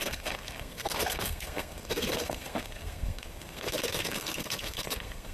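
Dry wooden branch being handled by hand: several short, irregular bursts of crackling and tearing, like bark and small twigs breaking.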